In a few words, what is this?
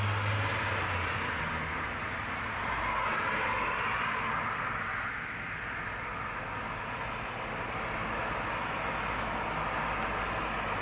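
road traffic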